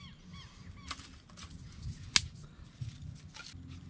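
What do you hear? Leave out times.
Dry twigs and grass being handled and laid into a small fire pile, with a few sharp twig cracks.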